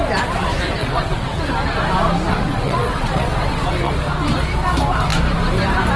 Fenglian St., Xinfeng Township - In the alley
In the alley inside the traditional market, vendors peddling, Binaural recordings, Sony PCM D100+ Soundman OKM II